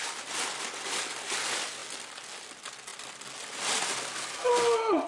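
Tissue paper rustling and crinkling as it is pulled open by hand, then near the end a man's short exclamation falling in pitch.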